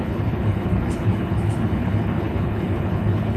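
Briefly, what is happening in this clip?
A steady low hum runs throughout while oil heats in a non-stick pan on a gas burner, with scattered faint ticks and small pops.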